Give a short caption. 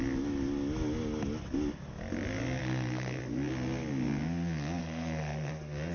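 Dirt bike engine revving hard and unevenly under load on a steep hill climb, its pitch rising and falling with the throttle.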